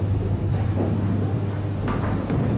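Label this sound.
knife chopping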